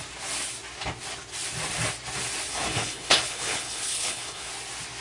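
Light kitchen handling noises: a few soft clicks and knocks, the sharpest about three seconds in, over a faint steady hiss and hum.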